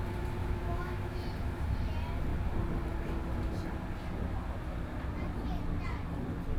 Neihu Line (Taipei Metro) - Taipei Metro
Neihu Line (Taipei Metro) from Xihu Station to Dazhi Station, Sony PCM D50 + Soundman OKM II